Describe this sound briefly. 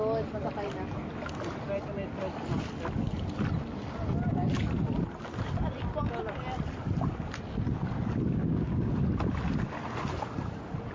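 Wind buffeting the microphone and water rushing along the hull of a bamboo outrigger sailboat under sail.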